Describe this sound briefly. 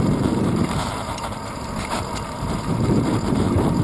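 Wind buffeting a handlebar-mounted GoPro Hero 2 on a moving bicycle, together with road rumble from the tyres on asphalt.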